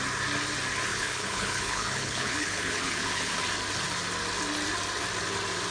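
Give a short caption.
Potatoes and minced pork sizzling steadily in the hot inner pot of an electric pressure cooker as they are stir-fried with a spatula, over a steady low hum.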